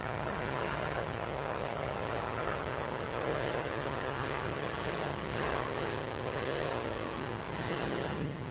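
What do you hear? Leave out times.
Boeing 787-8 Dreamliner's Rolls-Royce Trent 1000 turbofans at approach power as the airliner passes low and close on final approach. The steady jet noise.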